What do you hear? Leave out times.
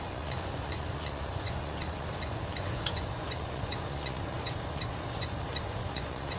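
A truck's engine idling, heard from inside the cab.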